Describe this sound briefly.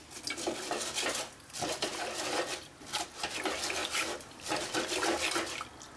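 Soaked rice, broth and ingredients being stirred in a rice cooker's inner pot.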